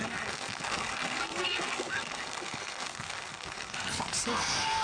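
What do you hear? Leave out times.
Men shouting across an open football pitch during play, the voices distant and mixed with a steady hiss of outdoor noise.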